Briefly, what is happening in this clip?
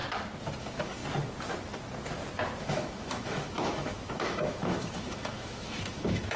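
Rubber weatherstrip seal being pressed back down by hand onto the edge of a C8 Corvette's engine compartment: a string of soft, irregular taps and clicks.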